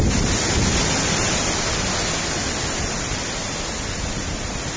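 Hurricane wind blowing steadily as a loud, even hiss. It is loudest in a short burst at the very start, then eases off slightly.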